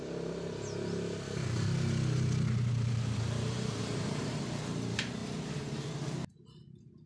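An engine running with a steady low hum. It starts suddenly, grows louder about a second in, and stops abruptly about six seconds in, leaving a few faint clicks.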